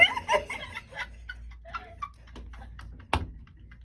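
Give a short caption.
Laughing and giggling voices.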